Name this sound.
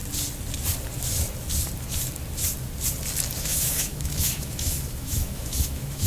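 scraping tool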